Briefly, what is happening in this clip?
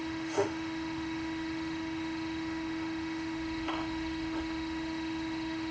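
Home-built 3D printer standing still under power, its fans and motors giving a steady hum and whine, with a few sharp clicks scattered through.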